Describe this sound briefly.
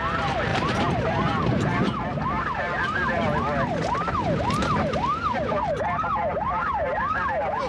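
Police car siren in a fast yelp.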